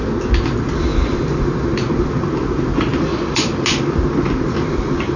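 Light clicks and taps of the disassembled blaster's plastic and aluminium parts being handled and shifted, with two sharper clicks close together about three and a half seconds in, over a steady low room hum.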